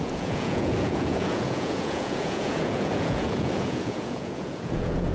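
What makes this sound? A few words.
ocean waves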